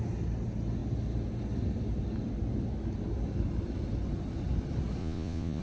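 Wind buffeting the microphone: a steady, churning low rumble.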